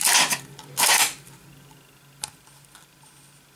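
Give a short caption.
Kiev 88 medium-format SLR body's winding knob and shutter mechanism being worked by hand. There are four rounds of three loud, sharp mechanical clacks.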